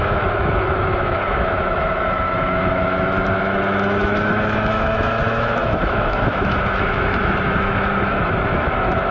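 MV Agusta Turismo Veloce Lusso's three-cylinder engine running under way at fairly steady revs, its pitch drifting slightly down and back up, with wind noise on the microphone.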